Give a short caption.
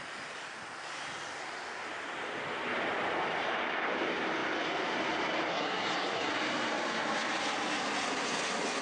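Boeing 767-300ER's twin jet engines at takeoff power as the airliner climbs out overhead.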